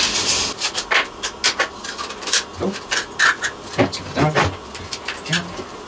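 Handling noise as a Canon lens is fitted to a Canon 5D Mark IV body: a short, loud brushing rustle at the start, then a string of light clicks and knocks of plastic and metal parts.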